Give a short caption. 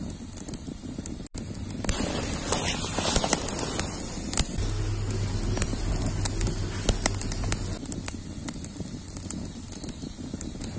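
Wood campfire crackling, with frequent sharp snaps and pops over a steady high hiss.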